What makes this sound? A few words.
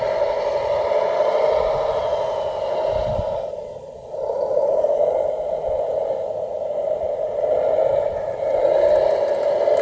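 RC wheel loader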